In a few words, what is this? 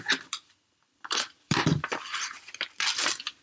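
paper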